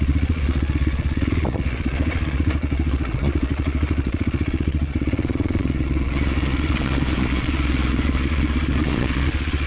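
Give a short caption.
Trail motorcycle engine running steadily under way, with scattered knocks and clatter from riding over a rough dirt track.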